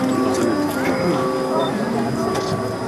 Malchow, Deutschland - We are the Champions
Malchow, Mecklenburg-Vorpommern, Deutschland, Europa, Brücke, Brückenöffnung, Malchow, Mecklenburg-Western Pomerania, Germany, Europe, Bridge, bridge opening
Malchow, Germany, 28 July 2014